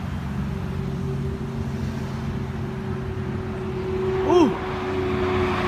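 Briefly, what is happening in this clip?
Sports cars driving past with a steady engine drone.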